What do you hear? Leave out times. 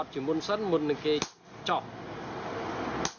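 Heavy hammer blows on a top tool held against a red-hot axe blank on the anvil, hollowing the blank before the eye is drifted.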